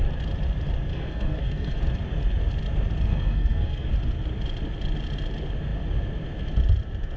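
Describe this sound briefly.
A motor vehicle on the move: a steady low rumble of engine and wind noise on the microphone.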